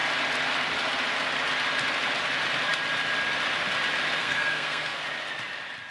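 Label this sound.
engine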